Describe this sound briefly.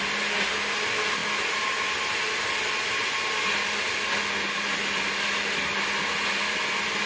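Countertop blender running at a steady speed, chopping whole Scotch bonnet peppers in vinegar down to a puree.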